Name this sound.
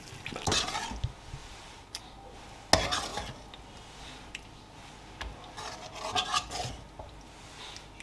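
utensils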